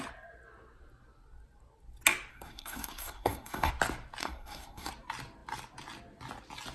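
Wire whisk beating a buttermilk marinade in a bowl. After a single click at the start, a fast run of clicks begins about two seconds in, several a second, as the whisk strikes the sides of the bowl.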